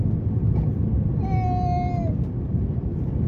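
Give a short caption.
Steady low rumble of cabin noise inside an Airbus A350-900 on approach.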